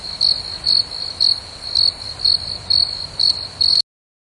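Insects chirping, cricket-like: a steady high trill with louder pulses about twice a second. It cuts off suddenly about four seconds in, leaving dead silence.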